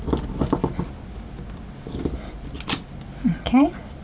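Light clicks and taps from a clear stamp being pressed and handled on a die-cut card panel, with a sharper click about three seconds in. Near the end comes a short call that rises in pitch, the loudest sound here.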